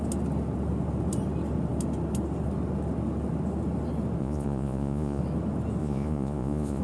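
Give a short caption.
Steady cabin noise inside a Boeing 737 airliner in descent.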